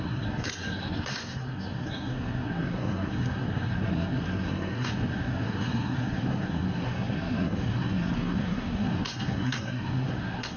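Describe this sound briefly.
Sharp, isolated clicks and snaps from the sentinels' drill, with heel clicks and rifle handling during the inspection. They come one at a time.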